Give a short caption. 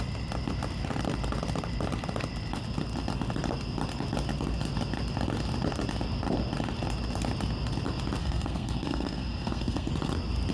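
Ground fountain firework burning with a steady hiss and a dense, rapid crackling from its spray of sparks.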